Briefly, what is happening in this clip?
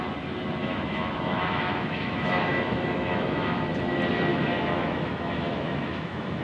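Airbus A320 twin jet engines at takeoff thrust as the airliner runs down the runway and lifts off.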